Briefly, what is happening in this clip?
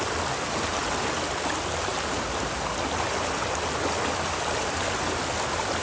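Mountain stream running: a steady, even rush of flowing water with no breaks.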